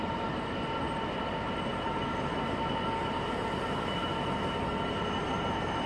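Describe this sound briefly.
Class 66 diesel-electric freight locomotive hauling a freight train on its approach, growing slowly louder as it nears. Steady high-pitched squealing tones ring over its rumble throughout.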